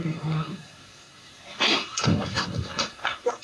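A low, drawn-out animal sound lasting about a second, then after a pause a run of sharp clicks and knocks.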